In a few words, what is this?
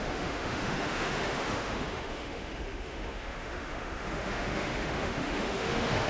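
wind and waves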